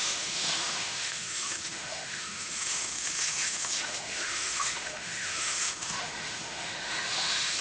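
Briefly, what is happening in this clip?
Hands squeezing and crumbling lumps of wet brown dirt in a tub of muddy water: splashing and squelching.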